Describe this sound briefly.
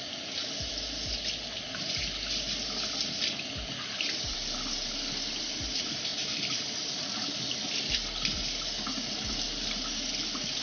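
Kitchen faucet running steadily, the stream pouring over wet hair and splashing into the sink, with scattered small splashes.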